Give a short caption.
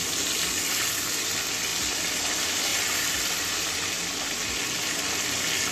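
Bata fish pieces frying in hot mustard oil in a kadai: a steady sizzle.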